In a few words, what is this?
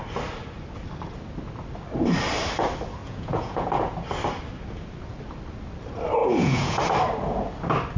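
breathing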